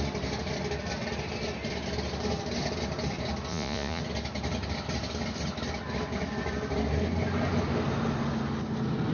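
Supercharged V8 of a blown pro street Chevrolet Impala rumbling deeply while the car creeps along at low speed, its tone shifting about seven seconds in.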